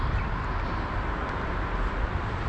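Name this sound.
ambience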